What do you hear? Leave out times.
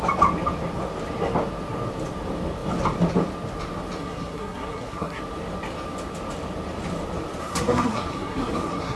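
Stockholm metro train running on surface track, heard from inside the carriage: a steady rumble and motor hum.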